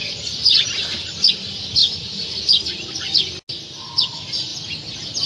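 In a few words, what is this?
bird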